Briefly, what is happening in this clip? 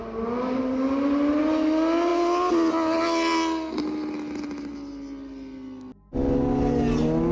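Motorcycle engine at high, steady revs under loud wind rush.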